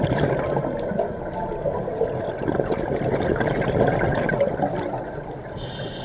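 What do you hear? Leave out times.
Scuba diver's exhaled breath leaving the regulator underwater.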